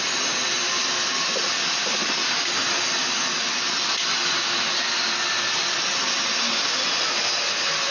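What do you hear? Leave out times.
Steady hiss of highway traffic, with faint tones of passing vehicles slowly gliding up and down, and a few sharp clicks scattered through.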